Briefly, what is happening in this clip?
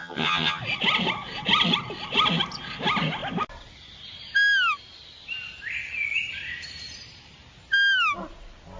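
Zebra calling: fast runs of high, yelping barks.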